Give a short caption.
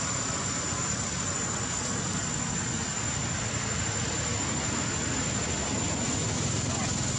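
Steady outdoor background noise.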